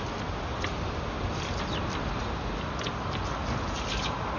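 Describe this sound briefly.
House sparrows giving short, scattered chirps, some with a quick slide in pitch, over a steady background hiss.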